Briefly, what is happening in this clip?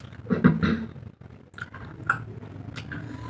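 A person chewing a mouthful of rice and prawn curry eaten by hand: wet mouth smacks and clicks at irregular intervals.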